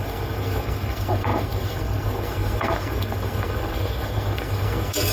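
Egg-curry gravy simmering in a kadhai on a gas stove, a low bubbling with a couple of faint spatula touches, and a brief louder noise near the end.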